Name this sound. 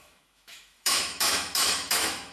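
hammer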